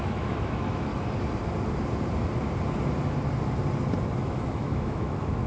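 Steady low rumble of road and engine noise inside a moving vehicle's cabin.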